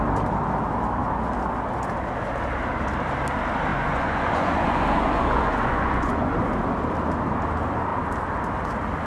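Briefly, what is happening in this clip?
Cars passing on a road, their tyre and engine noise swelling and fading several times.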